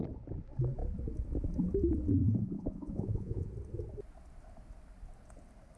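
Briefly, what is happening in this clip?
Muffled rumbling and gurgling of water against a camera held underwater and moving through the water.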